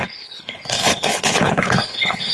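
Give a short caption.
Plastic toy fruit and vegetables being cut with a plastic knife on a plastic cutting board, pulled apart and put into a plastic basket: scattered clicks and clacks with a few longer scraping rasps. Crickets chirp steadily in the background.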